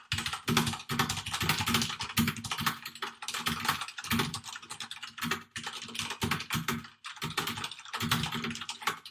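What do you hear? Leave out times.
Computer keyboard typing.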